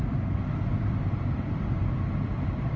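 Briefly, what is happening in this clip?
Steady cabin noise inside an Airbus A350-900 in descent, a deep rumble of airflow and Rolls-Royce Trent XWB engines heard from a window seat beside the wing, with faint steady tones above it and a few faint ticks.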